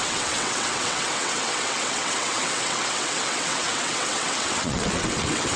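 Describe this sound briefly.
Steady heavy rain with two peals of thunder.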